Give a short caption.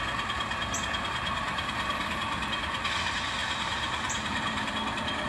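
N scale model freight train moving along the track.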